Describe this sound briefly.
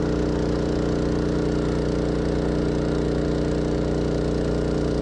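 Engine-driven water pump running steadily at constant speed, a loud even hum, as fire hoses draw water from a fountain.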